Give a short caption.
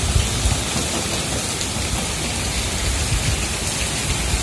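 Heavy rain falling steadily on a street and paved yard, a dense even hiss.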